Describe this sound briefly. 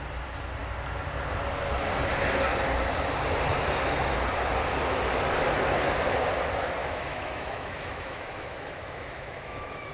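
A large vehicle passes close by on a city street.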